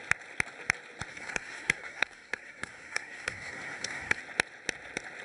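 Audience applauding. One person's hand claps close to the microphone stand out, about three a second, and stop near the end.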